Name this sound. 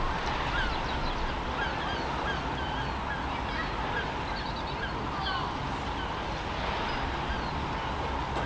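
geese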